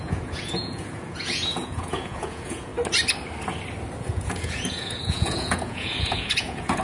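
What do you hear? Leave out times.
Intensive red agate canary singing in its cage: scattered chirps.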